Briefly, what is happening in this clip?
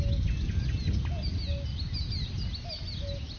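Birds chirping and singing.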